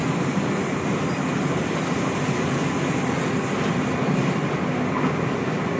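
Steady low rumble and hiss of an electric suburban train heard from inside the carriage while running at speed, wheels on rail with no rail-joint clicks.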